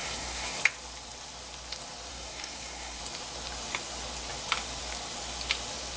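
Battered squid strips deep-frying in hot oil: a steady sizzle with scattered sharp crackles and pops.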